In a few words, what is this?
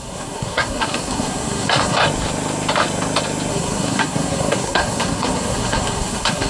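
engine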